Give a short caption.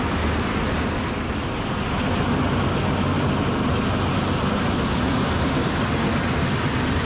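Jenz HEM 583 drum chipper driven by a Claas Xerion tractor, running steadily under load while chipping treetop wood, with the tractor engine's drone underneath.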